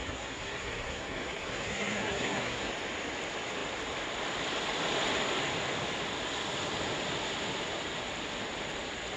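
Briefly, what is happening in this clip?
Small sea waves breaking and washing up a sandy beach.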